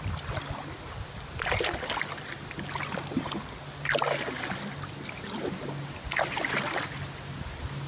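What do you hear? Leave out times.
Kayak paddle strokes.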